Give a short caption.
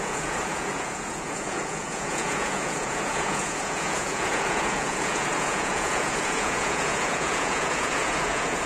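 Rain falling steadily on a car's windshield and body, heard from inside the cabin as an even hiss.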